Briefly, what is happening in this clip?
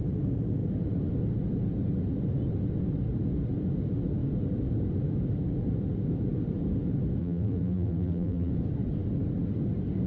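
Steady low rumble inside the cabin of an Embraer 175 jetliner in the climb after takeoff: its General Electric CF34-8E turbofan engines and the rush of air over the fuselage, heard from a window seat over the wing.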